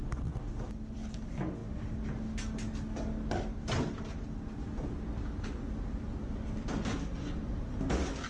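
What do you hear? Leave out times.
Knocks and clatters of rubbish being handled in a large metal waste bin, its lid lifted and items shifted about.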